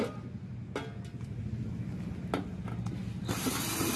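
Cordless drill-driver backing a screw out of a water heater's cover plate, running in one burst of about a second near the end. A few sharp clicks come before it.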